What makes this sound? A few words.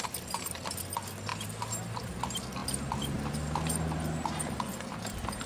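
horse hooves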